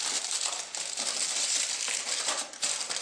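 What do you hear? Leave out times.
A sheet of aluminium foil crinkling and crackling as it is handled and shaped by hand, a dense, continuous crackle of small clicks.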